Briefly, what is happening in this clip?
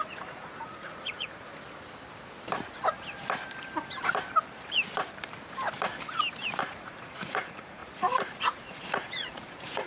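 A kitchen knife chopping cucumber on a wooden cutting board.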